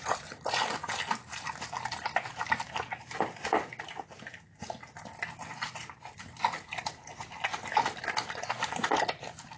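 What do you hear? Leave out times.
A dog eating soft brown rice with vegetables and egg from a bowl: continuous wet, irregular chewing and lip-smacking, with a few louder sharp smacks and clicks now and then.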